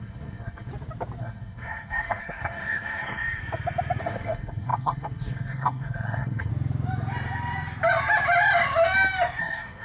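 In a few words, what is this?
rooster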